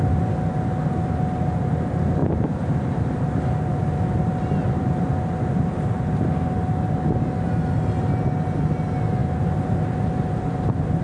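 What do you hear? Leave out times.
A ship's engine drones steadily under wind buffeting the microphone, with a thin steady whine held over the rumble.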